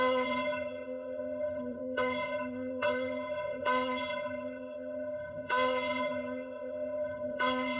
Le Bourg, Tourouvre au Perche, France - Bivilliers - Église St-Pierre
Bivilliers (Orne)
Église St-Pierre
La volée manuelle.